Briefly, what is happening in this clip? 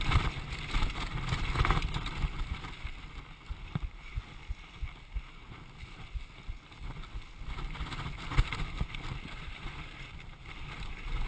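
Downhill mountain bike rattling and bumping down a rocky dirt trail, with tyre rumble under wind buffeting the camera's microphone.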